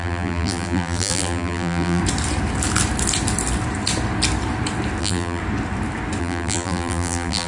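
Close-up eating sounds: wet chewing and mouth clicks, and soft squishes as bare fingers pick apart fish in a thick sauce. A steady low hum runs underneath.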